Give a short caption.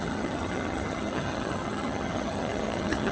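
Laresar Evol3 robot vacuum running.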